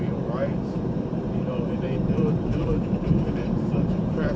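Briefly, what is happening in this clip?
Steady engine drone and road noise inside the cab of a truck cruising at highway speed.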